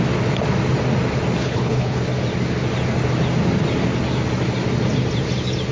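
Steady low mechanical hum outdoors. About a second before the end, a bird's rapid trill of short, falling high notes comes in. There is a single light click near the start.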